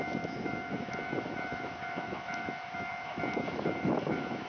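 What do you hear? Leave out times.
Gakunan Railway 9000 series electric train approaching from a distance on single track, an uneven rumble under a steady high tone with overtones that sounds throughout.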